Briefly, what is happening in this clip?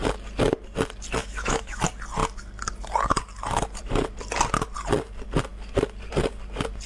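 Clear ice cubes bitten and chewed: a dense, unbroken run of sharp cracks and crunches.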